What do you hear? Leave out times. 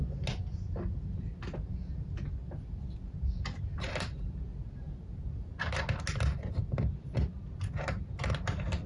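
Plastic Lego bricks clicking and clattering as loose pieces are picked out of a pile and pressed together by hand, in scattered single clicks and short rattles.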